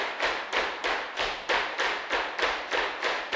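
Flamenco shoes stamping a zapateado on a wooden floor, several dancers in unison, in an even beat of about three strikes a second that rings briefly in the studio.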